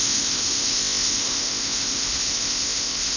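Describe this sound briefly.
Steady loud hiss of air or steam from factory machinery on a handle-coating line, with a faint low hum underneath.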